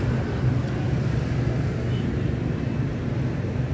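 Steady low rumble of street traffic engines.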